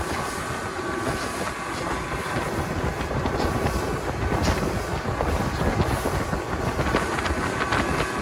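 Fishing boat running at speed over choppy water: a steady loud rush of wind buffeting the microphone over the engine and water noise.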